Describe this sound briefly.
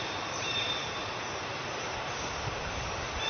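Outdoor ambience: many short, high chirps over a steady high-pitched drone.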